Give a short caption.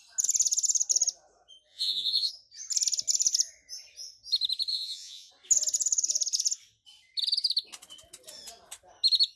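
Purple-throated sunbird singing.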